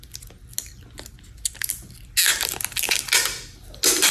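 Protective plastic film being peeled and crinkled off a clear polycarbonate and TPU phone case: scattered small crackles and clicks, then bursts of crackling tearing about two seconds in, with the loudest near the end.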